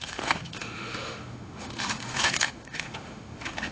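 Light metallic clinks and rattles of Bolt Lock hitch receiver locks and their wire hangers being handled and hung on a truck hitch, with a few sharp clicks about half a second in and again around the middle.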